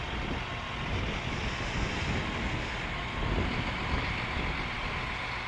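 A bucket truck's engine runs faintly and low as the truck drives off slowly.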